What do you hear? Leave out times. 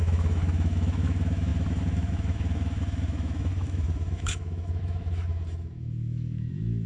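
Side-by-side UTV engine running at fairly steady revs as the machine crawls up a steep, rooty dirt hill. The engine note drops briefly a few times, and there are occasional sharp knocks from the rig.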